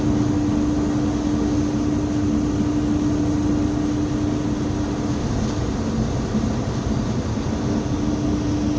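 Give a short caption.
Steady drone of a ship's engine under way, heard on board.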